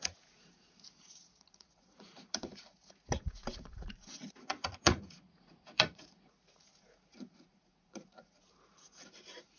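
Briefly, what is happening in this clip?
Small clicks, taps and light rattles of 1/18 scale diecast model parts being handled and fitted together by hand.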